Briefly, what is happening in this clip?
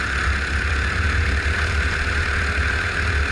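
Go-kart engine under racing load, heard onboard.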